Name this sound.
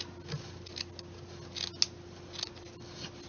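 scissors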